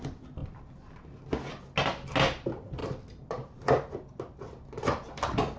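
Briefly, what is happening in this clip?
A sealed hockey card box being unwrapped and opened by hand: packaging rustling and crinkling, with irregular sharp clicks and light knocks of the cardboard box and its lid.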